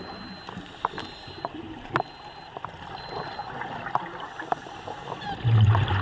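Underwater sound of a scuba dive: a steady hiss with scattered sharp clicks, and a loud low burble of the diver's exhaled regulator bubbles about six seconds in.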